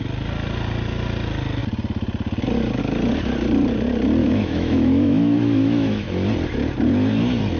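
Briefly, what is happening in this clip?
Enduro motorcycle engine revving up and down continuously while it is ridden along a rough forest trail, heard from on the bike.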